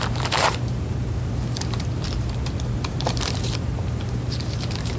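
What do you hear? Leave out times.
Tissue paper crinkling and rustling in the hands as it is unwrapped from a small object. It comes in several short bursts.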